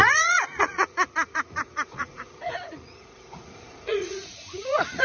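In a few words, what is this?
laughter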